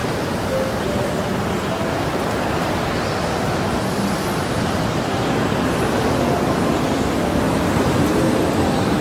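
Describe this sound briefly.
Steady rush of wind and choppy waves on open water, an even noise with no breaks.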